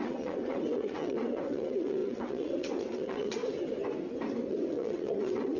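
Many caged fancy pigeons cooing together in a dense, overlapping chorus of low calls, with a few short clicks scattered through it.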